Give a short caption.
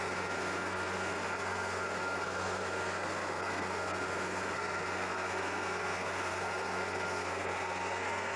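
Bobcat skid-steer loader's engine running steadily at close range, with a constant low hum and a steady higher whine, as the machine works a pile of earth and a tree stump.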